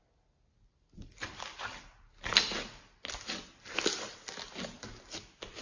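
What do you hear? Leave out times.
Hands squishing, folding and stretching blue floam slime full of small foam beads, giving irregular crackling and squelching.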